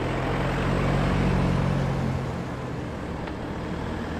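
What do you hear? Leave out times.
Car engines running at low speed as cars drive slowly across a car park, in several short clips that cut abruptly into one another.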